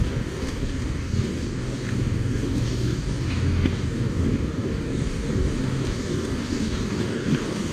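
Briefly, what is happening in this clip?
Steady rush of water flowing fast through a concrete drainage channel.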